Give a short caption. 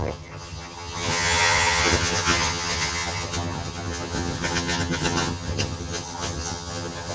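Domestic pigeons cooing in their loft, with scattered clicks and shuffling.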